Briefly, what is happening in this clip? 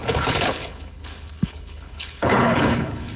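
Cardboard packaging and plastic switch and socket boxes being handled in a pile: rustling, light knocks and a sharp tap.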